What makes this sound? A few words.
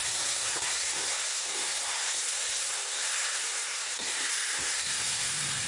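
frying food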